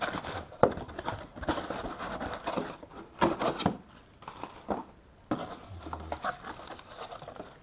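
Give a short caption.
Cardboard box and its packaging handled by hand: rustling and crinkling as the contents are taken out, with irregular taps and knocks of cardboard.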